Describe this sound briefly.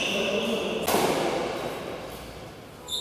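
Badminton rally in a large echoing hall.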